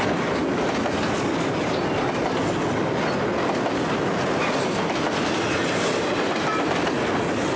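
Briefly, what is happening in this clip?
Loaded double-stack intermodal well cars rolling past: a steady, loud rumble with the clickety-clack of wheels over the rail joints.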